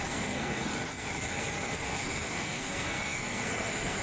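Steady jet turbine noise from a parked Boeing 737 airliner: a continuous rush with several thin, high whining tones held steady.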